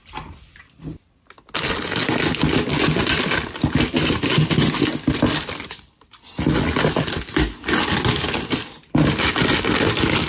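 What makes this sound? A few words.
packaging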